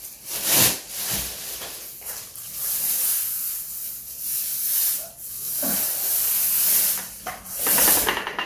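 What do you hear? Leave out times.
Paint being worked onto a ceiling: an irregular run of rubbing, hissing strokes, with a few knocks among them.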